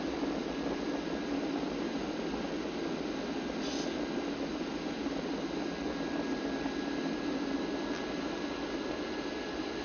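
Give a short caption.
Cabin noise of a Boeing 737's turbofan engines in flight, heard from a seat over the wing.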